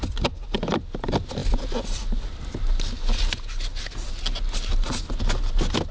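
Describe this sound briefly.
Hard plastic cabin-filter cover clicking, knocking and scraping against the dashboard trim as it is worked up into its locating slots, in irregular bursts over a steady low hum.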